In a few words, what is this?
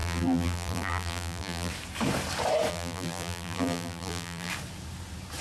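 spoon stirring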